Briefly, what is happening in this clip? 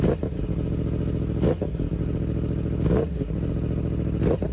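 Yamaha R1M's crossplane inline-four idling steadily through an Akrapovic exhaust in its automatic warm-up mode.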